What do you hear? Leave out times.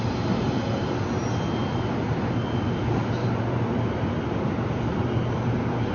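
Steady hum of a stationary LRT train standing at an elevated station platform, mixed with station noise, with a few short high beeps at intervals.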